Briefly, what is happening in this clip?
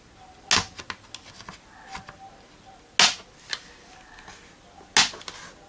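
Plastic clips of a Lenovo ThinkPad E14 Gen 4's bottom cover snapping loose as a pry tool works along the seam.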